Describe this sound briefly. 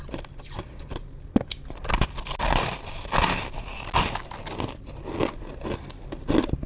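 Chunks of packed shaved ice bitten and chewed, close-miked.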